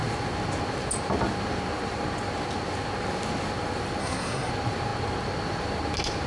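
Hushed indoor arena room tone with a faint steady electrical hum, broken by a few soft clicks and taps about a second in and again near the end.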